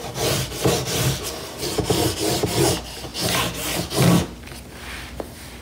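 Drawing strokes rubbing across paper pinned on a corkboard: about eight short scratchy strokes over four seconds, the loudest last, then they stop.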